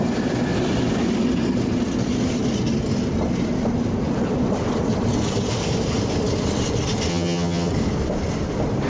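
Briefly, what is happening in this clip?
ÖBB electric locomotive hauling a car-train of passenger coaches and car-carrier wagons rolling past along a platform: a steady rumble of wheels on rail.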